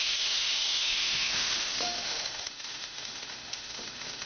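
Water sizzling and hissing in an overheated nonstick frying pan as it is lifted off the gas burner. The hiss is loudest at first and dies away over the next few seconds as the pan cools.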